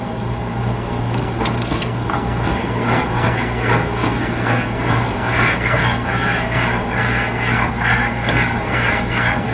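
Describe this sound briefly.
A black slotted spoon stirring shredded cheese into a thick cheese sauce in a nonstick saucepan.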